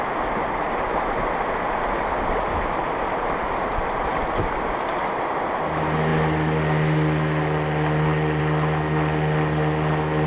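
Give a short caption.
Fast mountain river rushing steadily.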